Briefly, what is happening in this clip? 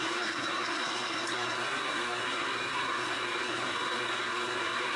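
Milling machine running.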